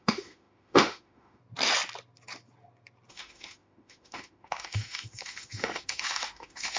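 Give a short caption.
Foil wrappers of Bowman Chrome baseball card packs crinkling and tearing as the packs are handled and ripped open, in a rapid string of short crackling rustles.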